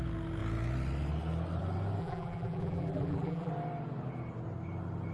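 Car engine pulling away, rising in pitch as it accelerates and then fading. Crickets chirp in a steady rhythm during the last couple of seconds, and there is a sharp click just before the end.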